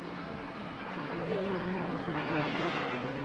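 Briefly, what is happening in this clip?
Traffic and engine noise from cars and motorcycles running and revving.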